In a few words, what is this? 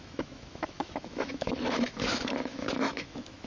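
rustling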